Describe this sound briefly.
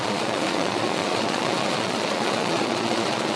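Heavy rain on a moving car and tyres hissing on a wet road, heard as a steady loud wash from inside the cabin at expressway speed.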